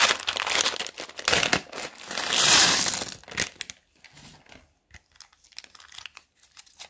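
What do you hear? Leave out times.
Small zip-lock plastic bags of plastic beads crinkling as they are handled and opened.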